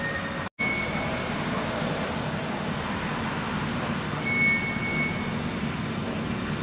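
Steady low rumble of distant engines, with a brief break about half a second in and a few faint short high-pitched tones near the start and about four and a half seconds in.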